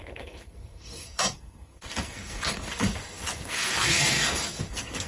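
A sharp click about a second in, then a few light knocks. After that comes a long rustling swish as a large thin white sheet is shaken out and lowered over a wet painting, loudest near the end.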